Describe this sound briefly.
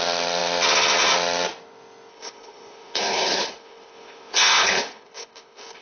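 Pneumatic air chisel hammering at steel chassis rivets.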